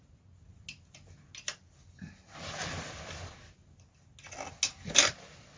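Curtain fabric rustling as it is handled and hung, with scattered small clicks from the curtain being fastened at the rail. There is a longer rustle about three seconds in and a quick cluster of clicks and rustles around five seconds in, the loudest a sharp click near the end of that cluster.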